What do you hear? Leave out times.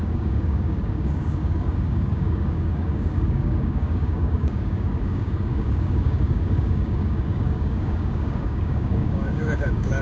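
Car driving at freeway speed, heard from inside the cabin: a steady, low road-and-tyre drone.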